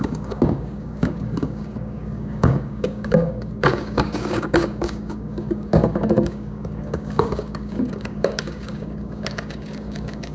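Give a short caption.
Kitchen food-prep handling: scattered knocks and clinks.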